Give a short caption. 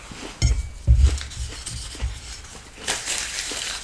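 Close-miked crunching and handling sounds with scattered sharp clicks and taps.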